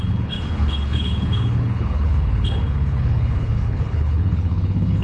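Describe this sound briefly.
Steady low rumble of road traffic.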